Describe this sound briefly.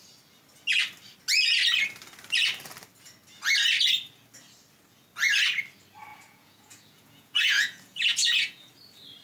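Budgerigars calling.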